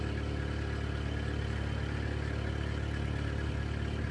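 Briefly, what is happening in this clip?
A small river boat's engine running steadily at constant speed, a deep even drone that does not change.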